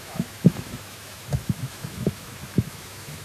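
Irregular low thumps and knocks of microphones being handled as their stands are adjusted, over a faint steady hum from the sound system.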